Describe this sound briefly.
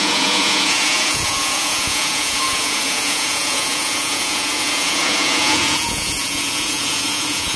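Band sawmill blade cutting lengthwise through a teak log: a loud, steady hiss of the band in the wood over the running machine.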